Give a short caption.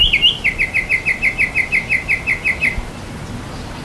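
A bird singing fast trills of short repeated chirps, several phrases with brief pauses between them.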